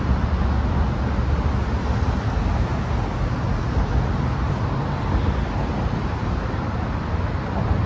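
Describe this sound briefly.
Steady road traffic noise from cars crossing the Brooklyn Bridge's roadway below the pedestrian walkway.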